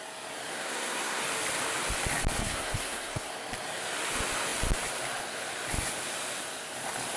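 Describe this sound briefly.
Shark vacuum running with its crevice tool, a steady loud suction hiss, with frequent sharp clicks and crackles as plastic beads and dry debris are sucked off the carpet and rattle up the hose.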